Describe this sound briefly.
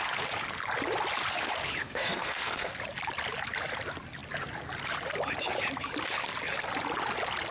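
Shallow swamp water sloshing and trickling in irregular surges, with splashy rustles coming and going.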